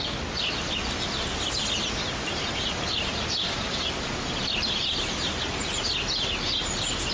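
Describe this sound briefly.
Small birds chirping: many short, high calls, dense and irregular, over a steady hiss of background noise.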